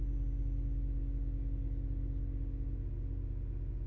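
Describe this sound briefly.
MAZ-203 city bus running along the street, its engine and drivetrain heard from inside the passenger cabin as a steady low drone.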